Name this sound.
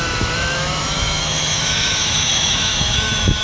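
electric motor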